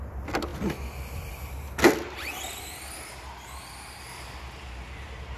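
Arrma Senton Mega RC short-course truck's 12-turn brushed electric motor and drivetrain whining as the truck drives around a dirt track, the pitch falling and rising with the throttle. A sharp knock about one and a half seconds in, with smaller ones before it.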